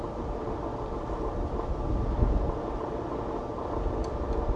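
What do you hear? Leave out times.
Steady mechanical hum over a constant rushing noise, with a few brief low bumps.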